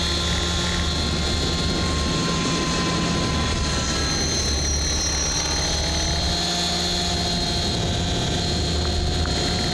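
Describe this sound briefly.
Align T-Rex 550 electric RC helicopter flying fast passes, a steady high whine from its motor and rotor blades, the pitch dipping and recovering a few times as it goes.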